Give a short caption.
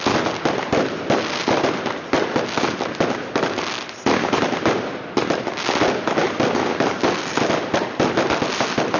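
Fireworks going off without pause: a dense, continuous run of bangs and crackling from rockets and shells bursting overhead.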